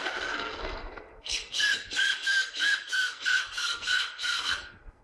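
Electric motor and drivetrain of a Traxxas Slash 4x4 brushless RC truck whining as it spins its wheels freely: a steady whine for about a second, then a run of short throttle blips, about three a second, that stop shortly before the end.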